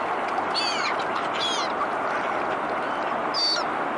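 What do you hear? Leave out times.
Gulls and ducks calling at intervals: short, scattered high calls over a steady background noise.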